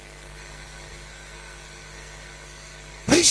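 Steady electrical mains hum from the amplified sound system. About three seconds in, a voice briefly cuts through over the microphone.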